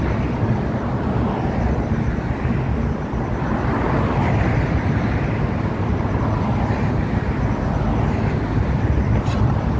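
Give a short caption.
Road traffic going by: steady tyre and engine noise that swells several times as cars and a truck pass.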